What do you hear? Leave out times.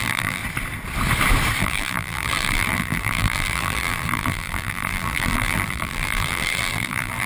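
Skis sliding and scraping over snow.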